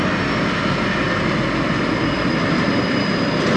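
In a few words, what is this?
semi truck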